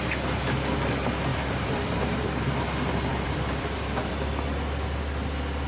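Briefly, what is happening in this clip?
Truck engines running steadily, with a few short knocks.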